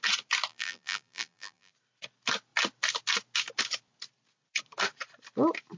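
A deck of tarot cards being shuffled by hand, the cards clicking against each other in quick runs: one burst at the start, a second after a short pause, and a few more clicks near the end.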